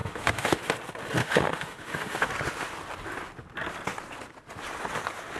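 Rummaging through a boat's storage compartment: a plastic bag rustling and gear knocking and clattering, with many small sharp clicks.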